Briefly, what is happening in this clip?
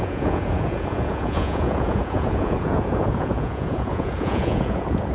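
Wind buffeting the microphone on a moving motor scooter, a steady low rumble of wind and road noise.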